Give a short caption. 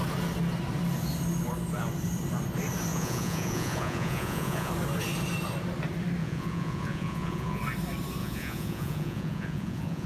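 Toronto subway train at the station, a steady electrical hum running under everything.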